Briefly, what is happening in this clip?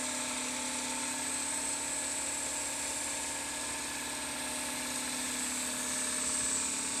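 Electric air compressor with a belt-driven cast-iron pump running steadily, together with a 12 V 80 W radiator fan blowing through the aftercooler core.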